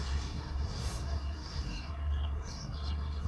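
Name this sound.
nut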